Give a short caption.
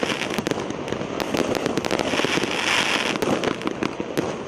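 A 1-inch, 250-shot firework cake firing shot after shot without a break. Launch bangs and star bursts run together with a dense crackle from the crackling-glitter effects.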